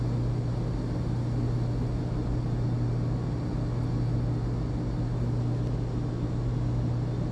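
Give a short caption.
Steady drone of running industrial machinery.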